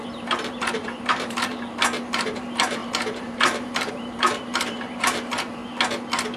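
Hydraulic bottle jack of a Cub Cadet 500 lb mower lift being pumped by its handle to raise a riding mower, with sharp metal clicks, often in pairs, about once every three-quarters of a second on each pump stroke.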